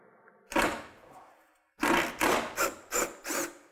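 Cordless impact driver hammering a screw out of a tailgate latch in short trigger bursts: one burst about a second in, then five quick bursts in a row.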